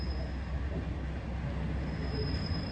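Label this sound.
railbus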